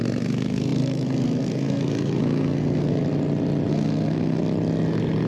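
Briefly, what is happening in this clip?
2012 Yamaha YZF-R1's inline-four engine under way, its pitch climbing as it accelerates and dropping back several times as it shifts or comes off the throttle.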